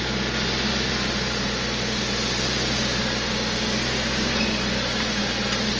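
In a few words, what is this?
tractor engine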